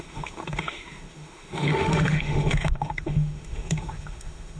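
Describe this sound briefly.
Indistinct voices over water lapping and sloshing against an action camera held at the surface of a swimming pool, with small splashes and knocks against the housing.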